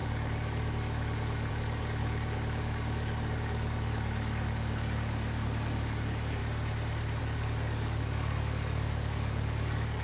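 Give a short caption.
Engine of a TimberKing 2020 portable band sawmill running steadily, not cutting: an even, unbroken low hum.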